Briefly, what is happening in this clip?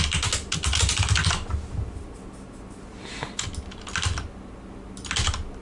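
Typing on a computer keyboard.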